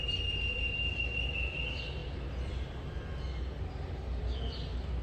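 A faint, high-pitched animal call: one long, even whistle lasting about two seconds, then a couple of short chirps, over a steady low hum.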